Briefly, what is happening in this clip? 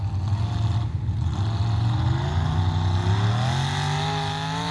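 Big V8 engine of a lifted mud-bog pickup, running at a low, steady rumble.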